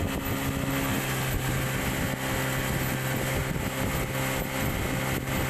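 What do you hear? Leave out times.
A small boat's 30-horsepower outboard motor running steadily over a constant rushing noise.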